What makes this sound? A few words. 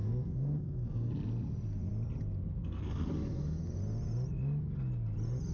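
car engine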